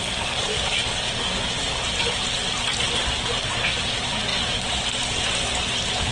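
Eggs, burger patties and onions frying in an open double-sided frying pan on a gas burner, a steady sizzle with a few small pops.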